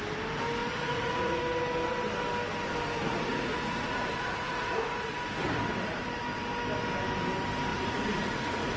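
Steady, loud rushing noise of running machinery, with a whine that glides up just after the start and holds for several seconds, and a higher steady whine from about half a second in.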